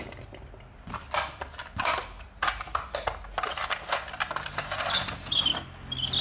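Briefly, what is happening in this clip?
Toy race cars and their plastic packaging being handled during an unboxing: irregular sharp clicks and taps of hard plastic.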